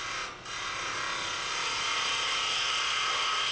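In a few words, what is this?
wood lathe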